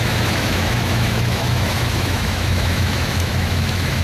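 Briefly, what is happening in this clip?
Shallow sea water lapping gently against a concrete seawall, a steady wash of water noise, with a low steady hum underneath.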